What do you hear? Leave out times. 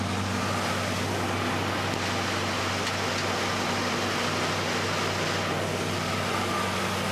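Rebuilt Ford 289 Cobra V8 with an aftermarket cam and a Holley carburetor, breathing through a new dual exhaust, idling smoothly and steadily.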